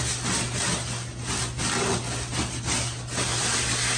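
Paper napkin being crumpled and rubbed in a series of short scratchy strokes, two of them louder about one and two seconds in, over a steady low hum.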